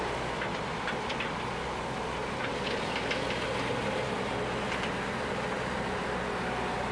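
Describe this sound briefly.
John Deere 250 skid steer's diesel engine running steadily as the machine drives and works its loader bucket.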